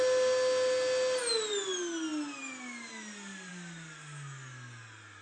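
Vacuum cleaner motor running with a steady whine, then switched off about a second in, its pitch sliding down as it winds down and fades.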